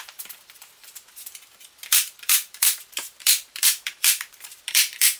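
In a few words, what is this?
brad nailer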